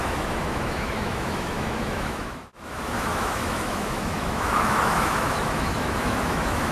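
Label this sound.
ambient noise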